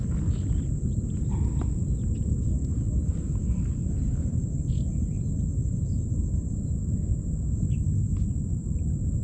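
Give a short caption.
Outdoor pond-side ambience: a steady low rumble under a constant high-pitched insect whine, with scattered faint chirps and a few light clicks.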